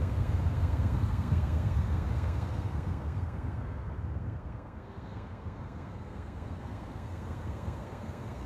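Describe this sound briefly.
Dacia Duster SUV driving up a mountain road.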